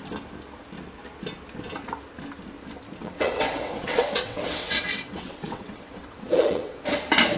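Scraping and clatter of rice being served from an electric rice cooker's pot onto a plate, louder in bursts about three and a half seconds in and again near the end.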